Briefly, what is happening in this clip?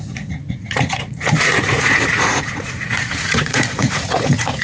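A large dog eating chicken and rice from a bowl.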